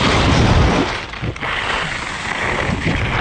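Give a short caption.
Rossignol skis carving and scraping over packed piste snow through a series of turns, with wind buffeting the action camera's microphone in a heavy rumble.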